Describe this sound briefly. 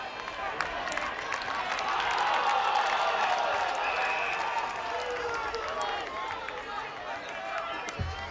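Football crowd and players shouting and calling out over open-air crowd noise.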